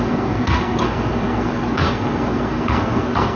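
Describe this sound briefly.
A basketball bouncing on a concrete patio.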